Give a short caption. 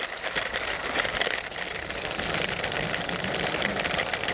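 Lego freight train running on plastic track, heard from a camera riding on it: a steady motor whir with a continuous rattling clatter of wheels and track.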